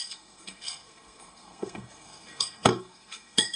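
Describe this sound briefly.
Metal spoon and fork clinking and scraping against a ceramic soup bowl while eating meatball soup: many short irregular clinks.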